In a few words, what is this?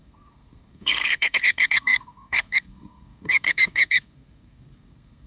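kingfisher chick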